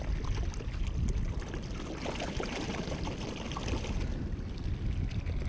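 Wind buffeting the microphone over the wash of sea surf, with a hissing surge of water swelling about two seconds in and easing off after four.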